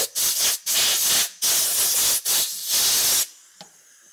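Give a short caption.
Aerosol cleaner sprayed onto a corroded electrical connector: a quick run of short spray bursts ending in a longer blast.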